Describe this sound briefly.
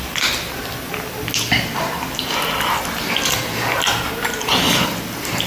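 Close-up chewing of roti with curry, eaten by hand.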